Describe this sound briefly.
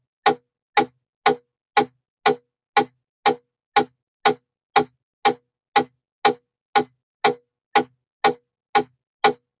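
Wooden mechanical metronome ticking at 120 beats per minute.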